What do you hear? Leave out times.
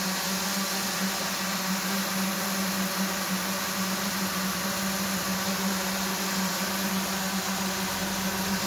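A concrete paving machine's bank of electric motor-driven needle vibrators running steadily in fresh concrete, giving a continuous hum on one strong low tone.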